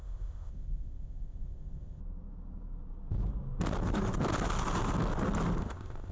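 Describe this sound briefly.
Car-interior road and engine noise.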